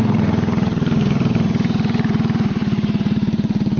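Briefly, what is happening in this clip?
Brand-new Tillotson 212 single-cylinder four-stroke engine on a mini bike, running steadily as the bike is ridden, with its governor still fitted.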